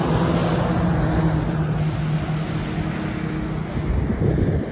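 A steady motor hum with wind rumbling on the microphone. The hum stops about three-quarters of the way through, and a short uneven rumble follows near the end.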